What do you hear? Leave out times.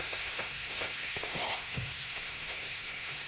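Steady light sizzle from a hot kadhai of carrots and peas.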